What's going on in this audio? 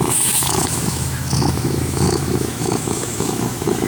Sound effects > Animals
House Cats - Tom Cat, Purr
Tom cat purrs.
cat, kitty, pet-cat, purr, purring, tom-cat